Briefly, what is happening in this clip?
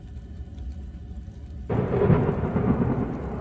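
Thunder in a snowstorm (thundersnow).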